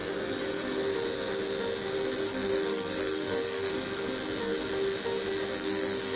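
Coil tattoo machine buzzing steadily as its needle works into the skin of the scalp.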